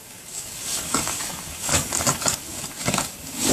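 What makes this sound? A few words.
rabbit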